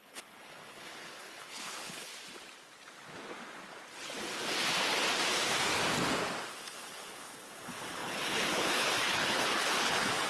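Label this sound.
sea waves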